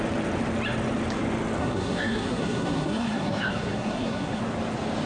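Boat engine running steadily under way, a low even hum over the rush of water and wind. A few short high chirps sound about one and a half and three seconds in.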